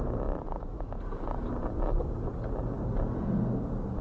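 Dashcam recording of a car's cabin as it drives over a railroad grade crossing: a steady low road and engine rumble, with a few knocks as the tyres cross the rails, the sharpest near the end.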